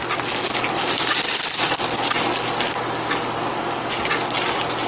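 A spoon stirring thick, crumbly cake batter of cake mix, coconut milk and coconut flakes in a plastic-lined slow cooker: soft scraping and squishing, a little louder about two seconds in.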